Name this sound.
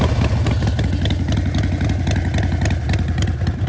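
motorcycle engine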